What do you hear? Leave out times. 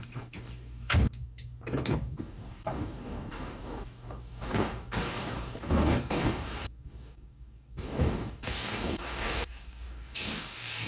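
Bed sheets rustling and swishing as they are handled, shaken out and spread over a bed.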